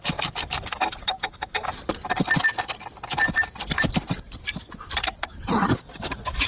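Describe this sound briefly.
Hand tools working on exhaust fittings under a car: a run of irregular sharp metal clicks.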